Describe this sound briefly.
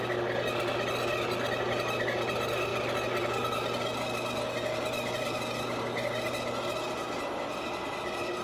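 A 4.5 × 6 inch metal-cutting band saw running, its blade cutting steadily through a metal bar held in the saw's vise. It makes a constant motor hum with several steady higher tones from the blade over it.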